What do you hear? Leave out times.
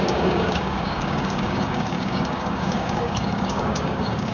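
Steady outdoor rushing hiss with short, high chirps and ticks from small birds at a feeder scattered through it.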